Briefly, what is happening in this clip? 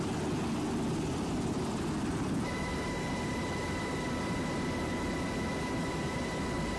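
SH-60 Seahawk helicopter running, its rotor and turbine noise steady across several cuts.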